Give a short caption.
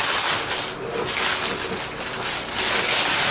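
Plastic poly mailer bag crinkling and rustling as hands pull it open, with irregular sharp crackles of the thin plastic.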